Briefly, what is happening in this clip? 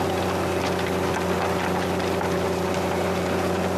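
Challenger MT765B tracked tractor's engine running steadily under load as it pulls an eight-furrow Grégoire Besson plough.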